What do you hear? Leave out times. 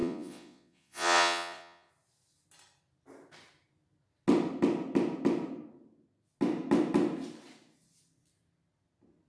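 Rubber mallet tapping a large porcelain floor tile down into its bed of mortar, setting it level and in line.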